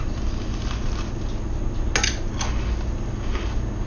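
Steady low room hum with a few short crunching clicks, the sharpest a little past halfway: a crunchy cereal-topped cookie being chewed.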